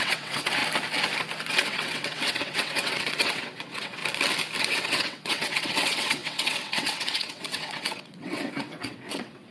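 Baking paper crinkling and rustling as it is folded and pressed into a metal loaf tin, a dense run of small crackles that dies away near the end.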